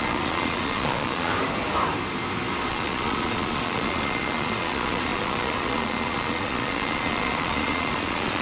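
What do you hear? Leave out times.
WEEKE Optimat BP 140 CNC machining centre running.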